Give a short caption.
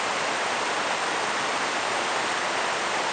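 River rapids rushing over and between rocks: a steady, even rush of white water with no change.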